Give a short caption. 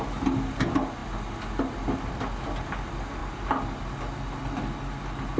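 Diesel engine of heavy earthmoving machinery running, with irregular sharp clanks and knocks of metal and soil.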